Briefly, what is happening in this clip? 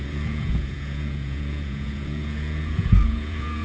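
Side-by-side UTV engine running under way, heard from the cab.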